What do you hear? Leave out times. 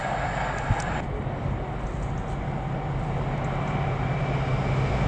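Container freight train passing through a station: the locomotive's low engine hum builds as it approaches.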